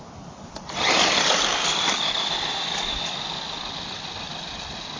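DEERC 9300 1:18-scale RC truck's brushed electric motor and drivetrain whining as it takes off at full throttle about half a second in, then holding a steady high whine that slowly fades as the truck speeds away. A few short ticks along the way.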